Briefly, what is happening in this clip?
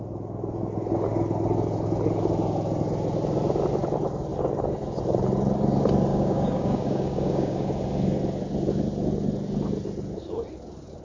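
A golf driver striking a teed ball.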